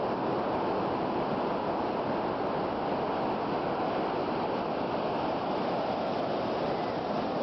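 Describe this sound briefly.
Steady roar of ocean surf mixed with wind on the microphone, an even noise with no single waves standing out.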